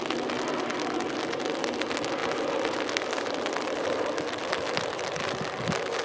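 LNER InterCity 225 electric express train running across a stone viaduct, heard from a distance as a steady rumble with scattered light ticks.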